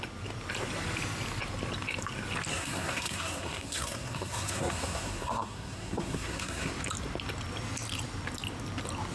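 Close-miked chewing of teriyaki turkey jerky: irregular wet mouth clicks, smacks and crackles going on without a pause.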